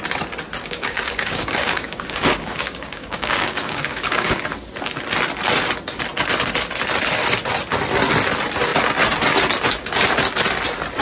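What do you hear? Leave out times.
Black plastic poly mailer bag crinkling and rustling as hands handle it and pull it open, with irregular sharp crackles and snaps.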